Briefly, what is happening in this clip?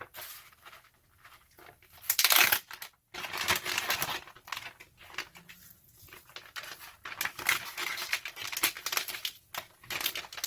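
Clear plastic zipper freezer bag crinkling and rustling in the hands as a raw ribeye steak is pushed into it, in irregular bursts with short pauses between.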